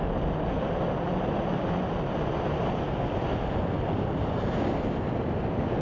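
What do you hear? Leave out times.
Steady rush of air from paraglider flight buffeting the camera's microphone, a loud even wind noise with no breaks.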